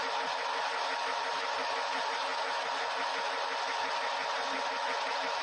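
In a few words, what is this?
coil winder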